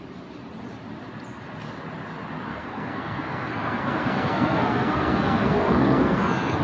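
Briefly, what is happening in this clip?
A vehicle passing by on a nearby road.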